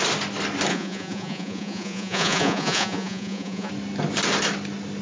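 Handling noise: three short clusters of clicks and rustles, at the start, around two to two and a half seconds in, and about four seconds in, over a faint steady hum.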